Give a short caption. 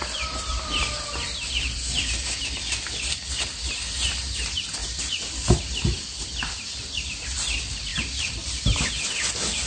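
Chickens clucking, with many short high calls and a few scattered clicks over a steady high hiss.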